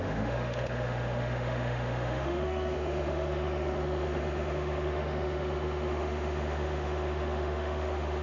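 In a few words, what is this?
skid steer engine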